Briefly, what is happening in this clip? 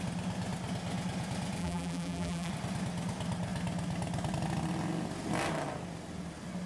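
Harley-Davidson Street Glide's air-cooled V-twin idling steadily just after being started, heard close to the exhaust.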